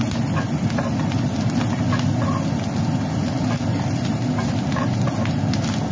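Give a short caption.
Diced Chinese sausage and dried shrimp sizzling steadily in oil in a non-stick wok while a spatula stirs them. The spatula scrapes and makes frequent small clicks against the pan.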